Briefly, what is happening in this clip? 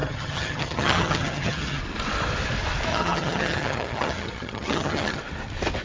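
Mountain bike riding a rough forest singletrack, heard from a handlebar-mounted camera. Wind and vibration rumble on the microphone, with frequent knocks and rattles from the bike going over bumps.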